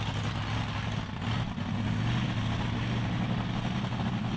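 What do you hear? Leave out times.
Monster truck engine running loud under throttle.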